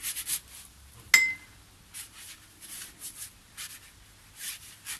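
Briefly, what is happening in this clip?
Wet paintbrush scrubbing and dabbing on watercolour paper in short strokes, working water into the inked areas to release the colour. Five sharp clinks ring out between the strokes and are the loudest sounds.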